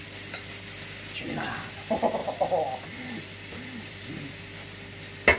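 A spatula stirring chilli con carne in a frying pan, scraping through the mince and beans over a low sizzle. A few sharp knocks come just before the end.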